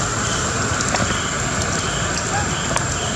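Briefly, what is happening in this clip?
Forest roadside ambience with insects.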